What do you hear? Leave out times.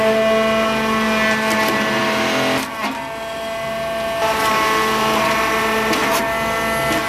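Wood briquette press and its silo feed running: a steady, loud mechanical whine made of several tones, with irregular knocks and clunks.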